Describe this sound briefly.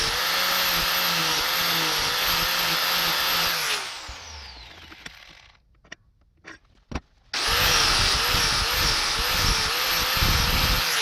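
Angle grinder with an abrasive disc grinding steel.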